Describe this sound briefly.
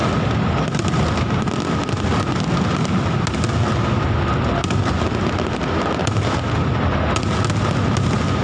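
Fireworks display: a dense, continuous barrage of aerial shells bursting, loud bangs running together with no pauses.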